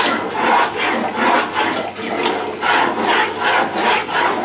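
Spoon stirring thick vegetable cream soup in an enamel pot, rubbing against the pot in a steady rhythm of about three strokes a second.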